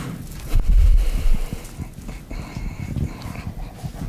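Microphone handling noise on a lectern: a cluster of dull, deep thumps about a second in, followed by a few quieter knocks.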